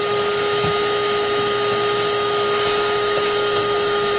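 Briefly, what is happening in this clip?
A small electric motor running steadily with a high whine.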